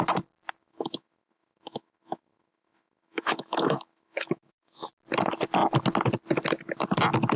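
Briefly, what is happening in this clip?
Typing on a computer keyboard: quick runs of key clicks, with scattered single clicks between them.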